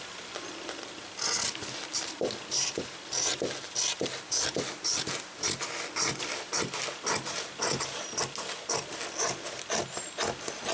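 Scissors cutting through folded fabric, snipping about twice a second in a steady run of strokes.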